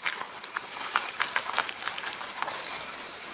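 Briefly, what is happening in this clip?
A steady, high insect trill of night crickets runs throughout.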